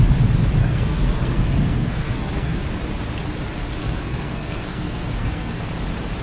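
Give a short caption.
Steady rain with rolls of thunder rumbling low.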